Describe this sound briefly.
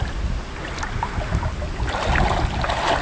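Shallow lake water sloshing and splashing around a person's legs as she wades toward shore.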